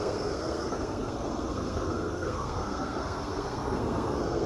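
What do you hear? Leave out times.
Hose-fed propane torch burning steadily, a constant rushing noise from its flame as it chars the cut ends of peeled logs.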